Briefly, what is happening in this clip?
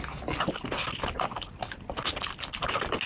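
Close-miked wet eating sounds: chewing, lip smacking and slurping of chicken and gravy-soaked rice eaten by hand, with many sharp mouth clicks.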